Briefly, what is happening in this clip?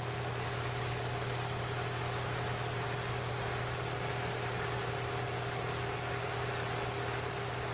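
Case IH 1660 Axial-Flow combine harvesting corn: its diesel engine runs steadily under load, a constant low drone with a steady fainter whine above it.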